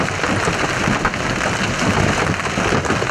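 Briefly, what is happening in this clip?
Large hailstones and heavy rain pelting cars and pavement: a loud, dense clatter of countless small impacts.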